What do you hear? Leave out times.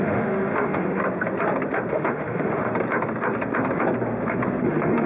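V8 Nissan Patrol GQ's engine working at low revs as it crawls up a rocky off-road track, heard from inside the cab, with frequent clicks and knocks from rocks under the tyres.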